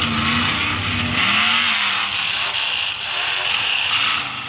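Modified tuff truck's engine running on the dirt course, revving up and down a few times with its pitch rising and falling.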